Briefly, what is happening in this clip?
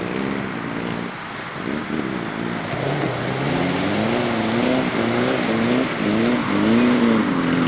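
Off-road racing vehicles' engines revving as they drive past, the engine note rising and falling again and again with throttle and gear changes.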